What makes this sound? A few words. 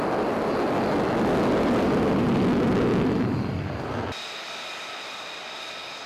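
jet engine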